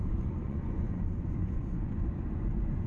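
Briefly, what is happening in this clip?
Van road noise heard from inside the cabin: a steady low rumble of tyres and engine while driving.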